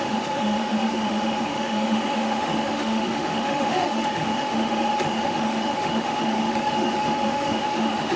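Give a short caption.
Robo3D desktop 3D printer running a print. Its stepper motors whine at pitches that shift as the print head moves, over a steady hum.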